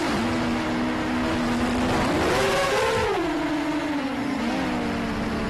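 FPV quadcopter's brushless motors and propellers whining, heard from the camera on board, with pitch following the throttle. The pitch drops sharply just after the start, swells and falls again about two and a half seconds in, and climbs near the end. The motors run at slightly different speeds, so the whine splits into a few close tones.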